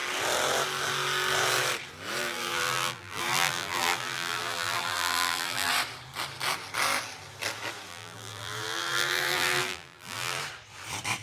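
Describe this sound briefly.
Monster truck engines revving hard at full throttle, pitch climbing and falling again several times as they race.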